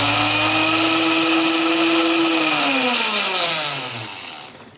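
KitchenAid countertop blender running at speed, pureeing a thick herb marinade, then winding down after being switched off about two and a half seconds in: its whine slides down in pitch and fades away. A small click near the end.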